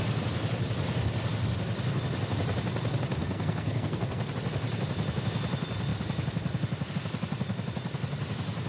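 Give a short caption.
Boeing CH-47 Chinook twin-rotor helicopter running on the ground: its two turboshaft engines give a steady high whine over the rapid low chop of the tandem rotor blades, loud and even.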